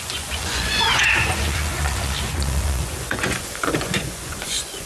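A cat meows once, a short arched call about a second in, over a low rumble. A few sharp clicks or knocks follow between about three and four and a half seconds in.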